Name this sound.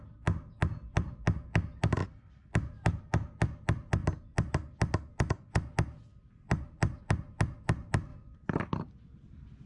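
hammer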